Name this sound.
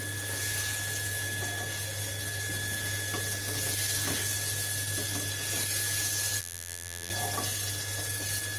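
frying eggs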